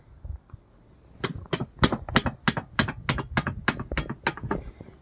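A steady run of sharp metallic clicks, about three a second, from hand-tool work on a motorcycle's rear wheel during a puncture repair, starting about one and a half seconds in and stopping near the end.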